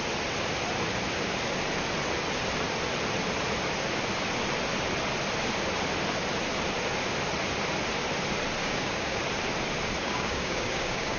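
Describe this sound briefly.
Heavy rain falling steadily on coconut palms and dense tropical foliage, an even hiss throughout.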